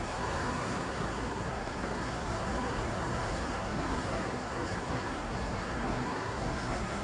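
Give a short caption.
Motor and propeller of a radio-controlled FPV model airplane heard through its onboard camera: a steady whine over a loud rush of wind.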